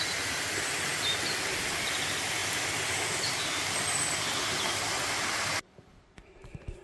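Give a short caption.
Steady outdoor background noise in woodland.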